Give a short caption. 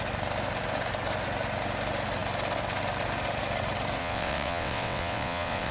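Walk-behind sod cutter's small petrol engine running steadily as the machine cuts strips of turf.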